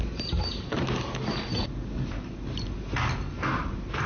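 A fork beating eggs and milk in a ceramic bowl, with light knocks early on and a few short taps of the fork against the bowl in the second half.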